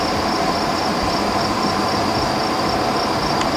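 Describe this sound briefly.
Crickets chirping in a steady, fast, even pulse, a high-pitched insect chorus.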